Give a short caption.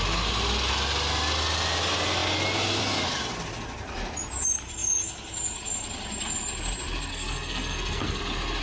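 Side-loader garbage truck's diesel engine running as it pulls up and works its automated bin-lifting arm, with air-brake hiss.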